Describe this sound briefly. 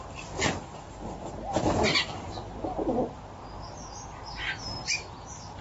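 Feral pigeons' wings flapping in short bursts as they land and take off, with three sharp knocks on the table.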